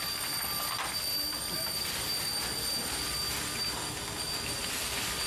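Black plastic bag rustling and crinkling in short bursts as it is cut and pulled open with a box cutter, over a steady high-pitched whine.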